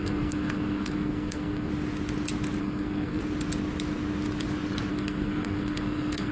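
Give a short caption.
Lock pick working the pins inside a Thirard side-drilled-key euro cylinder, giving faint, scattered metallic clicks and ticks, some in quick clusters. A steady low hum runs underneath.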